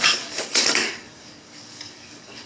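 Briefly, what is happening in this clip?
Disposable gloves being pulled onto the hands.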